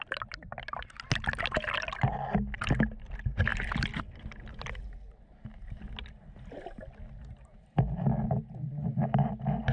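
Sea water sloshing and bubbling around a camera held just under the surface, with sharp splashes over the first few seconds. A louder muffled low rumble comes in suddenly about eight seconds in.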